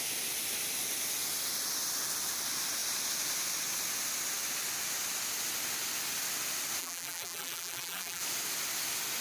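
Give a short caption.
Small waterfall pouring into a river pool: a steady, even rush of water.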